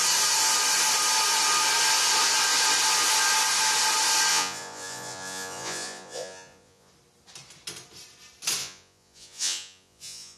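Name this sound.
bandsaw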